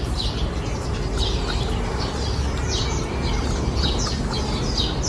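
Small birds chirping: a long run of short, high, falling chirps, two or three a second, over a low steady rumble of outdoor noise.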